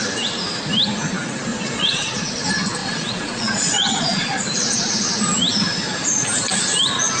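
Birds chirping: a short rising chirp repeated about once a second, with buzzier calls higher up, over a faint steady hiss. A few light clicks come near the end, from a spoon against the clay pot.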